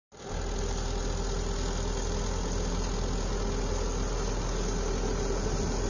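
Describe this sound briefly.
Mahindra Yuvo 575 DI tractor's diesel engine running steadily under PTO load while the tractor-mounted sugarcane trash cutter's rotor chops dry cane trash: a loud, continuous mechanical drone.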